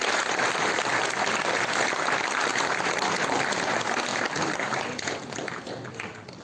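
Audience applauding, a dense patter of many hands clapping that thins out and dies away over the last two seconds.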